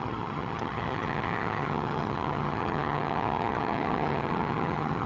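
Distant jet airliner climbing out after takeoff: a steady rushing engine noise that swells to its loudest a little past the middle and then begins to ease.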